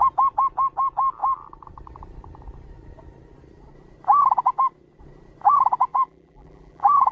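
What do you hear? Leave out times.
Zebra dove (perkutut) cooing. A quick run of clipped notes opens.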